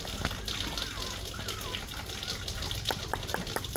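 A hen clucking: five short, sharp clucks in quick succession about three seconds in.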